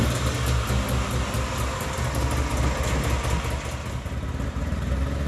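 Snowmobile's air-cooled engine running at idle just after starting, steady, with a fast light ticking over the engine tone.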